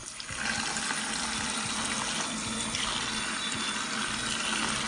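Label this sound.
water tap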